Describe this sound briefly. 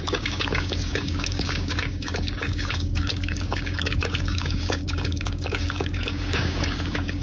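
Two puppies eating from steel bowls: a steady run of small chewing and biting clicks, over a faint steady low hum.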